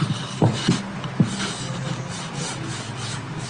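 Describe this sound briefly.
Hands rubbing and wiping finish over bocote wood panels, with a handful of short wooden knocks as the pieces are picked up, turned and set back down on the cloth-covered bench.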